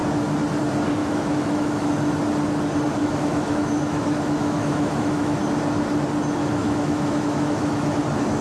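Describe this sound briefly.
Aluminium rod rolling mill running: a steady industrial machine din with a constant hum underneath.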